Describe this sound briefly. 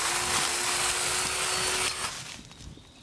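Black & Decker Alligator battery lopper's chain running as it cuts through branches.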